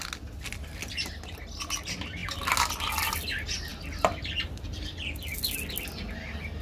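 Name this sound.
candy wrapper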